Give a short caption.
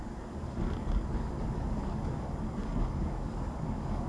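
Car driving on the road.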